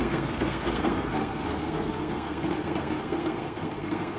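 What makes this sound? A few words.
rain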